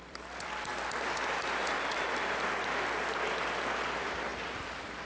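Audience applauding, a dense patter of many hands clapping that builds about half a second in and slowly dies away near the end.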